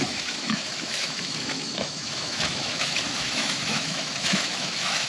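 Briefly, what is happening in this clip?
Pigs grunting now and then as they root through freshly turned soil, over a steady chirring of insects.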